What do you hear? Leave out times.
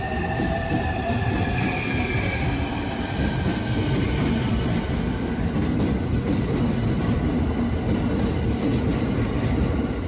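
Stainless commuter electric train running past along the platform, its wheels rumbling and clacking over the rail joints.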